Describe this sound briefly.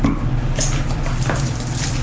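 Cosmetics packaging rustling and crinkling in irregular short crackles as items are handled and taken out of a shipping box, over a steady low hum.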